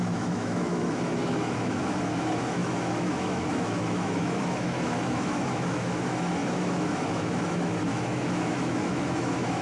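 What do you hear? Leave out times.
Live noise-rock band playing: heavily distorted electric guitars and drums in a dense, unbroken wall of sound.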